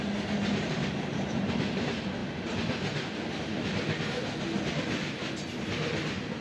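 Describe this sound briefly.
Freight train rolling past, its car wheels clacking over the rail joints again and again over a steady rumble.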